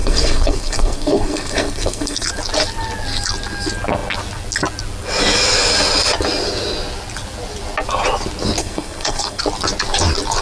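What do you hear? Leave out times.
Close-miked eating: wet chewing and lip-smacking on braised pig head meat and rice, with many small clicks and crackles as fingers work the food on the plate.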